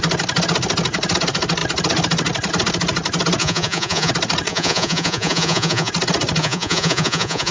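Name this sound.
sewing machine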